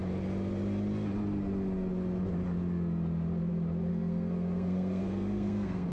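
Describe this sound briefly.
Audi Quattro rally car's turbocharged five-cylinder engine at hard acceleration, heard from inside the cabin: the engine note holds high, drops sharply several times as the driver lifts or changes gear, and climbs straight back each time.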